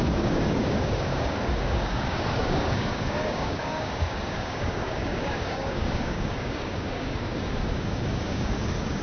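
Rushing whitewater of the Beas river rapids around a raft: a loud, steady roar of water, with wind buffeting the microphone.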